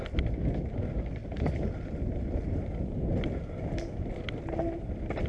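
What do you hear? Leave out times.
Downhill mountain bike ridden fast over rocks and gravel, heard from a helmet camera: heavy wind noise on the microphone with constant rattling and knocking from the tyres, rims and chain over the rough trail. The rims can be heard striking rocks.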